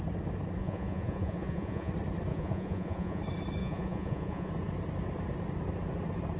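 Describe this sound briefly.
Large river passenger launch's diesel engines running steadily at cruising speed, a deep even drone with water rushing along the hull.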